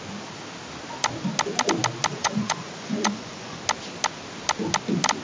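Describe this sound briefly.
Stylus tip tapping and scratching against a tablet or touchscreen during handwriting: a faint string of sharp clicks at an uneven pace, bunched in clusters.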